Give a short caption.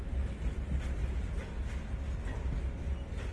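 Loaded ballast hopper wagons of a freight train rolling past: a steady rumble of steel wheels on rail with light clacks.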